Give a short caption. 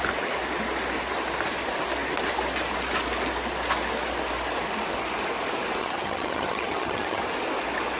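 Steady rush of a flowing stream, with a few sharp clicks from a knife on a wooden cutting board.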